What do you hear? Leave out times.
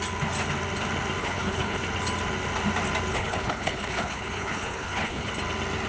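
Diesel engines of crawler excavators running steadily, with scattered sharp clanks and knocks of rock being dug and loaded into a dump truck.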